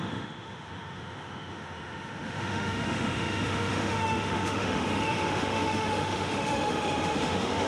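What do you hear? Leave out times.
Freight train of double-stack container cars rolling past, steel wheels clicking over rail joints under a steady rumble.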